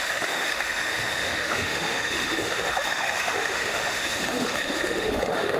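Steady rush of moving water, sloshing and trickling, with a faint high-pitched whistle gliding briefly about four and a half seconds in.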